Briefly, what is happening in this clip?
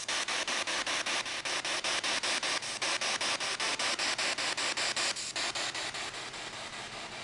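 SB7 spirit box sweeping rapidly through radio stations: a steady hiss of static chopped into fast, even pulses.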